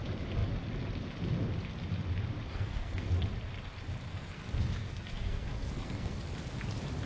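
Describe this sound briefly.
Heavy rain falling steadily through a thunderstorm, with rolling thunder.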